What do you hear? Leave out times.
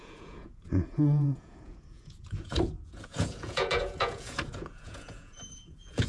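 Irregular knocks, clunks and rattles of hands and tools working on a UV light and sheet-metal ductwork.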